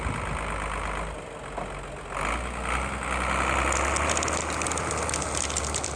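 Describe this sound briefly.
Petrol chainsaw running under load for most of the time.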